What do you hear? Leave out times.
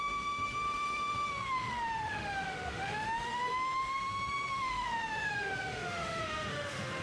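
A siren wailing, its pitch sliding slowly up and down.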